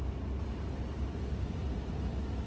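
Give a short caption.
Cessna 172 Skyhawk's piston engine and propeller running steadily in flight, heard inside the cabin as a constant low drone.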